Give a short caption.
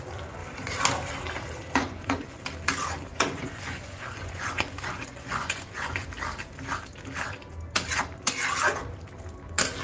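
Long metal spatula stirring and scraping thick onion masala around a metal kadai, with irregular clinks and scrapes against the pan.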